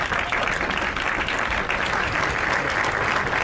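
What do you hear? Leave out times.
Large crowd applauding.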